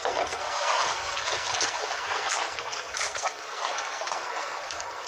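Water sloshing and trickling against the hull of a small boat with bamboo outrigger poles, with a few short clicks and knocks of gear on the boat.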